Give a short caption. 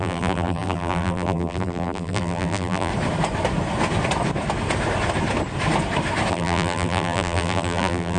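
Narrow-gauge train cars rolling along the track, heard from aboard: a steady rumble and rattle, with irregular light clicks from the wheels.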